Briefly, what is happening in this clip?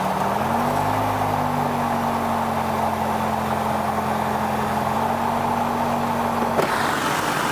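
Robin DR400-160's four-cylinder Lycoming engine running steadily, heard from inside the cockpit while taxiing.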